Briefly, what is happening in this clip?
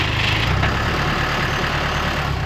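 Aircraft tow tractor's engine running faintly as it tows a fighter jet.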